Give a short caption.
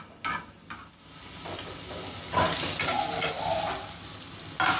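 Garlic paste sizzling in hot oil in a frying pan, stirred with a metal spatula that scrapes and knocks against the pan.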